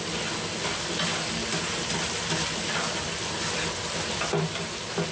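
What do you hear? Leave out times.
Pork, luffa and green onions sizzling in sauce in a frying pan, stirred with wooden chopsticks that knock against the pan several times.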